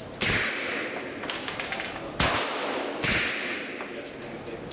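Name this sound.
gun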